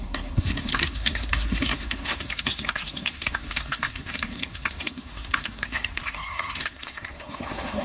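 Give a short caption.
Battered eggplant frying in hot oil: a steady sizzle full of dense, irregular crackling pops.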